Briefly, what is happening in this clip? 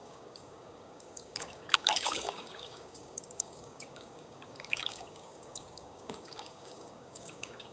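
Scattered water drips and small splashes close by.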